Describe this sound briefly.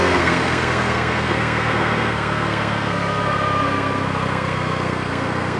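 Small motor scooter engine running steadily at cruising speed over a constant rush of wind.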